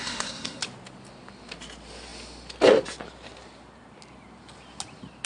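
Weihrauch HW45 spring-piston air pistol being handled and reloaded: light clicks from the action, then one loud clunk about three seconds in, with two more sharp clicks near the end.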